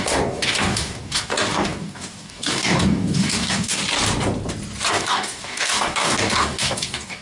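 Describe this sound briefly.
Metal school-bus window frame being pried loose from the bus wall with a chisel or small crowbar.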